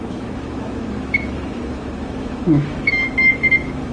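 Cordless phone handset beeping: one short high beep about a second in, then a quick run of about four short beeps near the end. A brief vocal sound comes just before the run of beeps.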